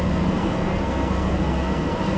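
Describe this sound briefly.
A ferry's engine running with a steady low drone, with a rushing noise over it.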